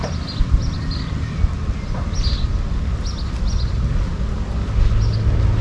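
Small birds chirping, short high notes repeating every half second or so, over a steady low rumble.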